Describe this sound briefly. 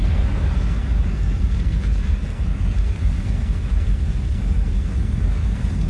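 A steady, deep rumble of sound-design effects standing for the churning, erupting surface of the Sun.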